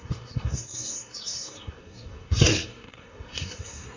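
Small birds chirping in quick high twitters, with one loud thump about two and a half seconds in, over a faint steady hum.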